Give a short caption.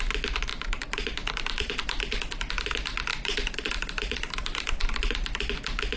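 Fast, continuous typing on a mechanical keyboard fitted with Akko CS Ocean Blue tactile switches and GMK 8008 ABS keycaps.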